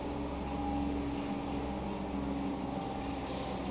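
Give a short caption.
Paint can crusher/grinder machine running, a steady mechanical hum over a low rumble.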